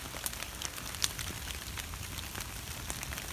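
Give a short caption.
Light rain falling on wet leaf litter in woods.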